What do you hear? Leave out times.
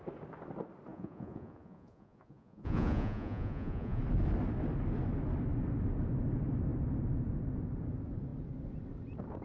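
Rain pattering.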